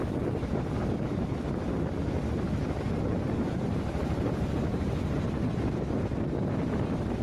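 Wind buffeting the microphone: a steady low rumble that keeps on without a break.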